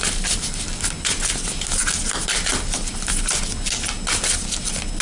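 A deck of tarot cards shuffled by hand: a quick, irregular run of card clicks and flicks.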